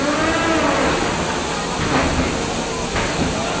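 Steady hissing noise of a robot combat arena during a fight, with faint tones underneath that rise and fall.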